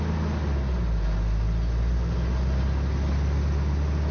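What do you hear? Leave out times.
Ford engine of a Bandit drum wood chipper running as the chipper drum is brought up to speed.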